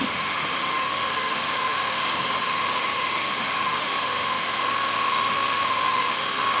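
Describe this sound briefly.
B-52H Stratofortress's eight TF33 turbofan engines whining at taxi power: a steady high whine over a rushing hiss, slowly growing louder as the bomber rolls closer.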